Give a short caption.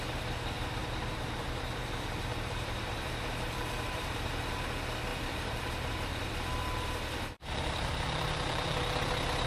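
Heavy diesel truck engine idling steadily with a deep hum.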